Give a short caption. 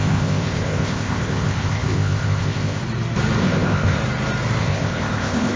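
Cub Cadet Z1 zero-turn ride-on mower running steadily while it cuts the lawn.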